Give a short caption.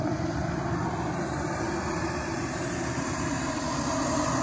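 Turbine engine of a Sebart Avanti S 2.2 m model jet running as it taxis: a steady rush with a high whine above it, growing louder as the jet comes closer.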